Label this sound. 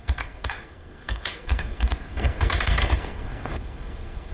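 keyboard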